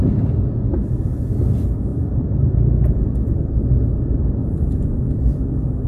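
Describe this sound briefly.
Steady low rumble of a car's engine and tyres on the road, heard from inside the cabin.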